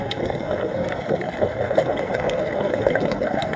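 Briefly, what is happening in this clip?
Scuba regulator breathing heard underwater.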